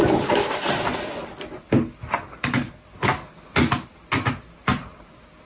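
Hard plastic graded-card slabs being handled: a brief scraping rustle, then about eight sharp plastic clacks as slabs are picked up and set down on the stacks.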